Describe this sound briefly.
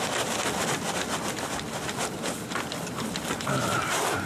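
Scattered light knocks, clicks and scrapes of hands and tools working on metal parts.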